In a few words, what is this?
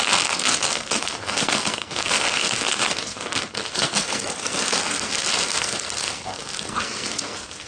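plastic wrap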